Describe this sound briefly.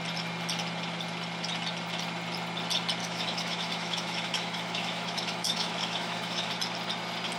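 Brother XL2600i sewing machine running steadily to wind a bobbin, its motor humming with a light rattle and clicks.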